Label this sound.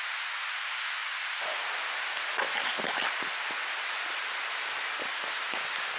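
camera tripod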